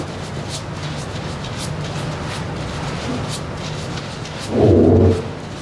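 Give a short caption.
Gloved fingers scrubbing shampoo lather into hair and scalp, a soft rubbing with many small crackling clicks from the foam, over a steady low hum.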